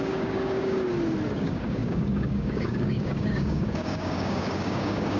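A motor vehicle driving along a dirt road, its engine and road noise heard from inside. The engine note drops about a second in, then holds steady.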